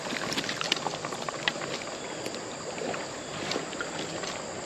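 Shallow creek water running steadily, with scattered small splashes and clicks close by as the netted trout stirs in the water.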